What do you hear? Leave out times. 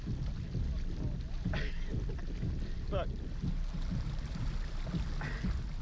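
Wind buffeting the camera microphone in a steady low rumble, with water washing along a pedal kayak's hull as it moves.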